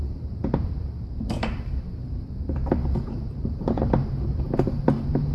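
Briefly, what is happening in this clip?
Irregular light clicks and taps of small metal transmission parts being handled, fitted and set down on a steel workbench while the Hydra-Matic outer valve body is assembled by hand, over a faint low hum.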